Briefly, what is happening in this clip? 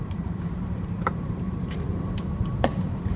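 A few sharp clicks, about five.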